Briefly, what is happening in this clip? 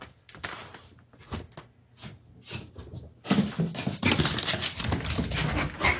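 A Yorkshire terrier panting hard during after-bath zoomies.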